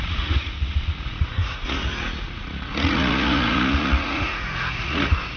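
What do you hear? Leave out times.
Suzuki RM-Z450's four-stroke single-cylinder engine revving up and dropping again and again as the throttle is opened and shut.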